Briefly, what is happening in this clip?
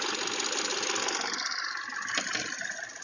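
Chevrolet Ecotec engine idling with the hood open, a steady hum and hiss.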